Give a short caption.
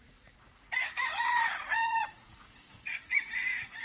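Gamecocks crowing.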